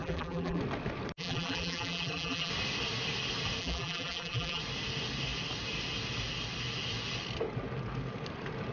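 Wind and road noise on a bicycle-mounted action camera while riding, a steady rushing hiss. It drops out for an instant about a second in, comes back louder and brighter, and falls back to a duller hiss near the end.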